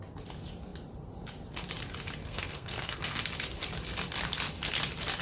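Plastic packet from a DIY candy kit crinkling as it is handled and squeezed, a rapid crackle that starts about two seconds in and carries on; before that only a few faint ticks.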